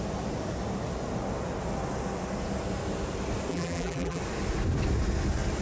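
Aircraft running on an airport apron: a steady rumble with a thin, high-pitched whine over it, swelling louder for a moment about five seconds in.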